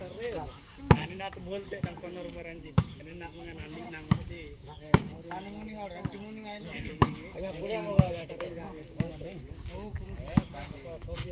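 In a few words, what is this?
volleyball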